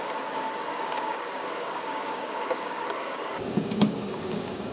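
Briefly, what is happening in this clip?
Screwdriver loosening the terminal screws on an old thermostat's base plate to free the wires: irregular small clicks and metal scrapes over a steady hiss.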